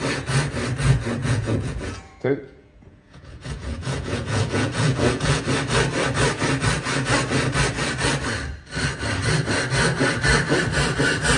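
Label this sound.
hand saw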